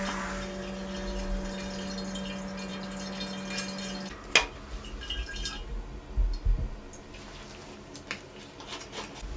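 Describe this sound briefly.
Stainless steel Grainfather brewing kettle and its parts knocking and clinking as they are scrubbed and handled during cleaning.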